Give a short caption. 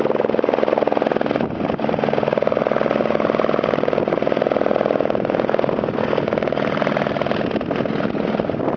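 Eurocopter AS350 B2 helicopter coming in to land, descending into a low hover: steady rotor and single-turbine engine noise.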